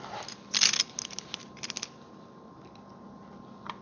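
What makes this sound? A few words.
plastic case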